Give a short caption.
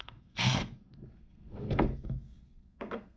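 Cordless impact driver hammering in short bursts on the left-hand-threaded clutch of an Echo CS-2511T chainsaw to spin it off.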